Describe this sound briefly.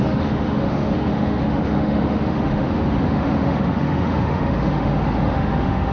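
MAN NG312 articulated city bus under way, heard from inside: steady diesel engine and running noise.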